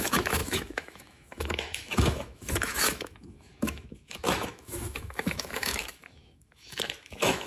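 Vacuum-sealed plastic packs of beef crinkling and rustling as hands shift them about in a cardboard box, in uneven bursts with short pauses.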